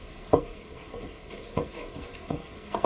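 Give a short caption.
Light clicks and taps of a plastic syringe knocking against a drinking glass as it is dipped in to draw up water.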